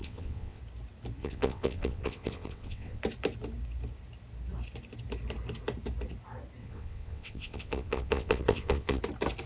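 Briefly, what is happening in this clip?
Flat paintbrush tapped and dabbed rapidly against paper, bristles pattering in several quick runs of many small taps with short pauses between.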